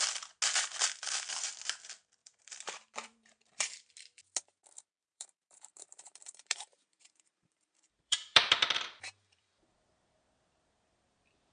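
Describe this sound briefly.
Screws and small metal parts rattling and clicking as a hand rummages through a plastic drawer organiser.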